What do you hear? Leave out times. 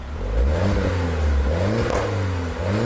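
Mini Cooper S engine revved again and again.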